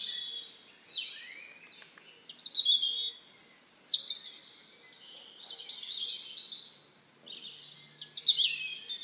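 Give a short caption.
Songbirds singing.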